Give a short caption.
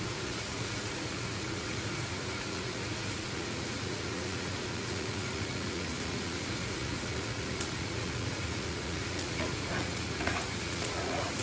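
Chopped onions sizzling steadily in hot oil in a frying pan.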